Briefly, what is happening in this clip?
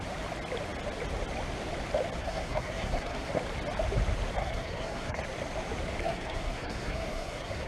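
Shallow river water running faintly and steadily over a weedy bed.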